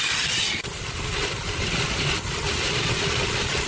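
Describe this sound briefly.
Table saw with its circular blade set through a wooden bench top, running and cutting through wooden boards in several passes, with short lulls between cuts.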